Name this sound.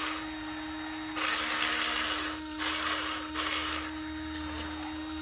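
water pump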